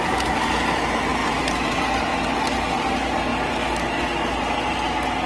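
Lionel O gauge model train running steadily on three-rail track: an even whir and rumble of wheels and motor, with a few faint clicks.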